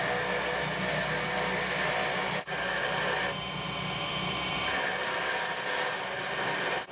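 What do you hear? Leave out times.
Wood lathe running while a hand-held turning tool cuts the spinning wooden piece: a steady scraping over the motor's hum.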